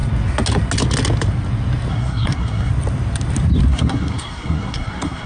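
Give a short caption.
Sharp plastic clicks and snaps as a utility knife trims the mounting tabs off a black plastic bumper diffuser.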